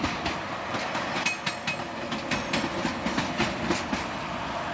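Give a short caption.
Freight train rolling through a rail yard, its wheels clattering over rail joints and points.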